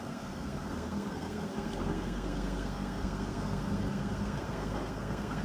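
A vehicle engine running steadily as it moves along, with the even hiss of heavy rain behind it; a deeper low rumble comes in about one and a half seconds in.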